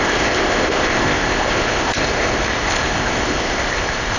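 Small waves washing and trickling among jetty rocks, a steady wash, with one sharp click about two seconds in.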